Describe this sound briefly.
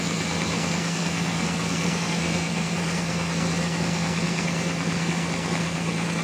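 Sawmill engine running steadily under a constant machine noise, its pitch holding level.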